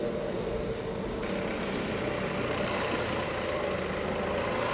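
A steady mechanical drone under a broad hiss, which grows brighter from about one and a half seconds in.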